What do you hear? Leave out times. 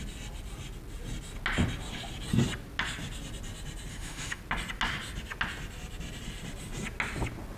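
Chalk writing on a chalkboard: irregular, sharp taps and short scrapes as each letter is stroked out, faint against a quiet room.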